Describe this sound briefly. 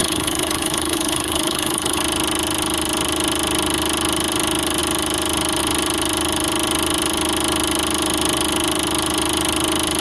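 Super 8 film projector running: a steady, unchanging mechanical whirr with a constant hum and a high whine.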